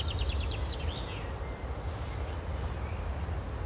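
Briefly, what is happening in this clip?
Outdoor ambience: a steady low rumble and hiss with a faint thin high tone.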